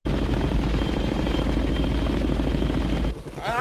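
Tandem-rotor military helicopter in flight, a loud low rumble with a rapid, regular rotor chop and a faint steady high whine above it. It starts abruptly a moment in and cuts off about three seconds later, as a quieter cabin sound and a woman's voice take over.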